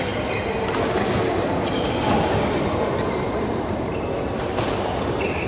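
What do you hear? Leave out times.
Scattered sharp badminton racket hits on a shuttlecock, five or so, each ringing briefly in a large echoing hall over a steady background hum.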